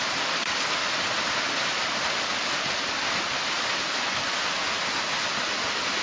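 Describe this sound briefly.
Small waterfall: a narrow ribbon of water falling down a mossy bank and splashing onto the rocks below, a steady hiss.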